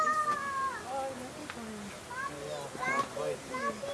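A child's voice calling out in one long high note that falls away at the end, followed by several short high voices chattering.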